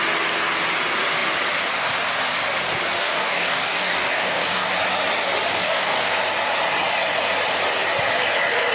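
00 gauge model trains running on a garden layout: a steady, faint hiss and hum of wheels and motors on the track.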